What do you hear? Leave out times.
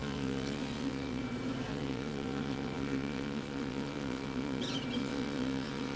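Kubota tractor's diesel engine running steadily under load, driving a front-mounted snowblower that is throwing snow from its chute.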